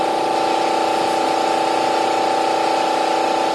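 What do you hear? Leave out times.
Small electric pump humming steadily while a hand-held spray wand hisses out a fan of brine.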